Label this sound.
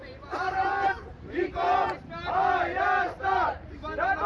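crowd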